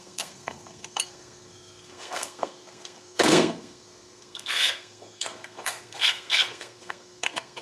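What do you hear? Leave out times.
Metal tools clink and clank against a motorcycle wheel and its brake disc, some knocks ringing briefly.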